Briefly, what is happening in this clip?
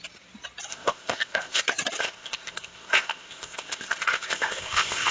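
Split firewood pieces knocking and clattering against each other as they are picked up off the ground and stacked by hand: sharp, irregular wooden knocks.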